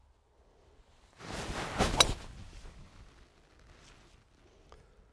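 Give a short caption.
Golf club striking a ball.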